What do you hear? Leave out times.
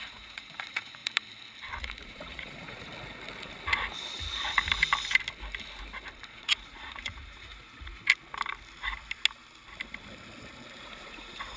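Muffled underwater noise heard through a camera's waterproof housing.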